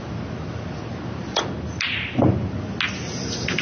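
Snooker shot: a cue tip striking the cue ball, then phenolic snooker balls clicking against each other and off a cushion. Four sharp clicks over about a second and a half, the first the loudest, with a duller knock among them and a few faint clicks near the end.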